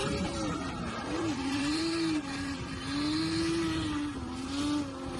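Car engine held at high revs while its rear tyres spin and screech through a smoky drift, the engine note wavering up and down with the throttle and dipping briefly about one and a half seconds in.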